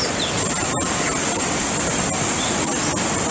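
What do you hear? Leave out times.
Steady high-pitched chorus of insects.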